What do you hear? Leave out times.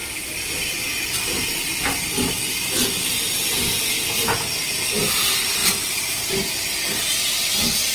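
Southern Railway Schools class steam locomotive No. 926 Repton moving slowly out along the platform, steam hissing throughout.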